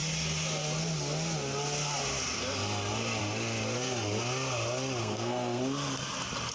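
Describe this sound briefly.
Off-road competition vehicle's engine running hard under load. Its pitch holds steady.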